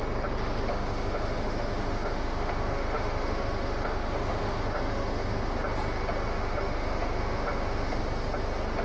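DAF LF truck's diesel engine idling steadily, heard from inside the cab, with the turn indicator ticking evenly over it.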